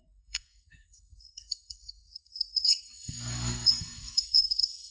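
Marker squeaking on a whiteboard as Chinese characters are written: a string of short high squeaks, some sliding in pitch, with a brief low sound about three and a half seconds in.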